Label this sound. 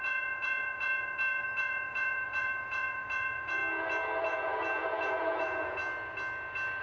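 crossing bell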